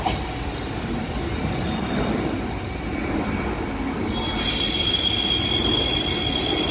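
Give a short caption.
Passenger train pulling out of the station and rolling away over the rails, with a steady rumble.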